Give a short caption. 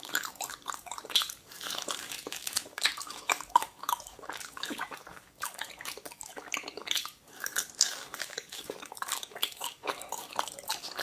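A person biting and chewing slices of raw tuna, with many short, sharp mouth clicks throughout.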